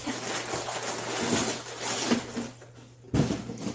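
Packing paper and a plastic bag crinkling and rustling as a box is unpacked by hand, in two stretches with a short lull about three seconds in.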